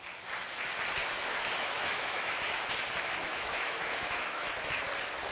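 Audience applauding: dense, steady clapping that builds up within the first second and holds.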